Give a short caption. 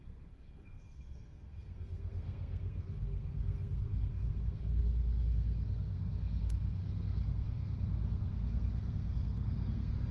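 Distant freight train approaching on diesel haulage.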